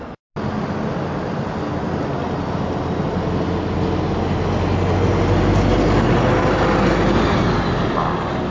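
Boeing 737's twin jet engines at takeoff power: a broad, steady roar that builds to a peak about six and a half seconds in and then eases off. The sound breaks off briefly under half a second in.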